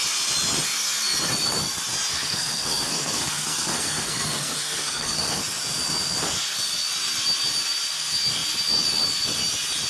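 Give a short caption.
Handheld electric circular saw running and cutting through PVC door panels: a steady high whine over a rasping cutting noise.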